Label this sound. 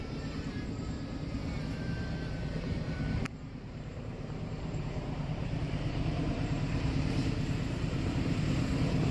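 diesel locomotive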